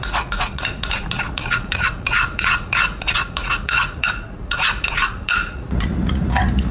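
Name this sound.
mortar and pestle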